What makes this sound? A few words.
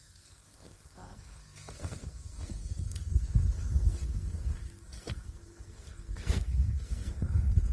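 pickaxe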